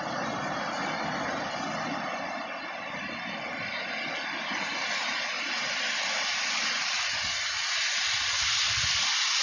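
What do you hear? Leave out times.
Sea waves breaking and washing up a sandy beach.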